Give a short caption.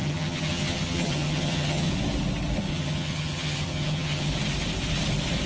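Loose-fill insulation blowing machine running, with a steady rumble and rushing hiss of air and insulation through the large flexible hose.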